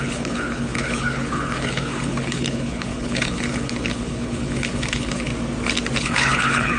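Light taps and rustles of a paper sheet under fingers on a table, scattered clicks over a steady low hum.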